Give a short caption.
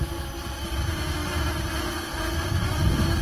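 Parrot Anafi quadcopter's propellers buzzing steadily with a held tone as it hovers close by, turning slowly on the spot, over an uneven low rumble.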